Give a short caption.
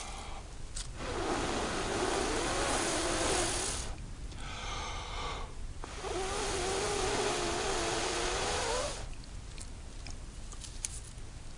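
A person blowing into a smouldering tinder bundle to bring a char-cloth ember up to flame: five long, steady blows with a quick breath drawn between each, some with a faint rising whistle.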